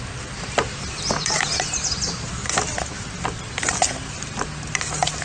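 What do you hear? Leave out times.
Wooden spatula stirring chopped onions, peppers and green onions in a stainless steel mixing bowl: irregular clicks and knocks of wood against the metal bowl.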